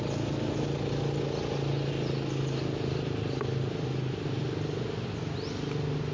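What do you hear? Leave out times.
Outdoor ambience.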